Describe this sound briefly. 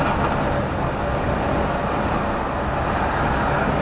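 Steady drone of a lorry's engine and tyre road noise heard from inside the cab while cruising at motorway speed, with a faint steady whine over the rumble.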